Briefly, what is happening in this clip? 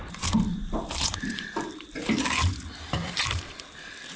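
A knife cutting a kahawai fillet away from the backbone on a wooden cutting board: irregular scrapes and clicks of blade, fish and board.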